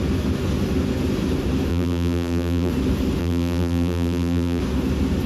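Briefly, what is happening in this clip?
Kubota combine harvester running steadily as it drives through the standing rice, cutting the crop: a continuous engine drone.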